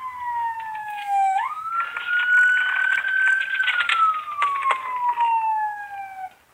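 Police car siren wailing. Its pitch slides slowly down, jumps back up about one and a half seconds in, rises slowly, then falls again before cutting off about six and a half seconds in. A few short knocks and rattles come near the middle.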